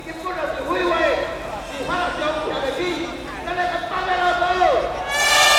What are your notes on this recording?
Protest against U.S. beef, Rode NT4+Zoom H4n